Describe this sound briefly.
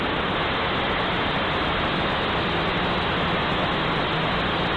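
Heli-Max 230 Si quadcopter's motors and propellers picked up by its own onboard camera microphone: a loud, steady rushing noise with a faint hum underneath, cutting in suddenly at the outset.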